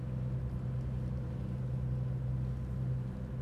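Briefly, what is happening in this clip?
Sightseeing boat's engine droning steadily while under way, with the low hum of the hull and water beneath it.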